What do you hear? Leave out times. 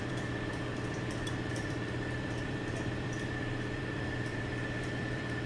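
Steady machine hum with a constant high whine in the workshop, with faint, irregular small clicks as a 10-32 tap is turned by hand in a bolt hole of a transmission clutch drum.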